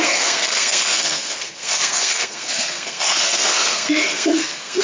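Tissue paper rustling and crinkling as it is pulled out of a present and unfolded by hand, in irregular surges.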